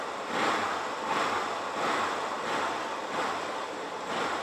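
1976 Honda CB360T's air-cooled parallel-twin engine running just after a cold start, its sound swelling and easing several times a second or so apart as the throttle is blipped. It runs smoothly, showing clean throttle response.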